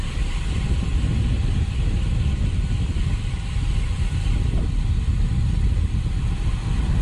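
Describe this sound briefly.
Wind rumbling on the microphone and road noise while riding a bicycle, steady throughout.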